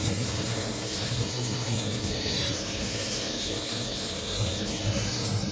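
Airbrush hissing steadily as it sprays, with its air compressor running. Near the end, short low thumps come about twice a second.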